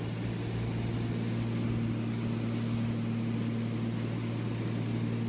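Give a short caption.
Light propeller airplane's engine heard inside the cabin in cruise: a steady drone with a low hum and no change in power.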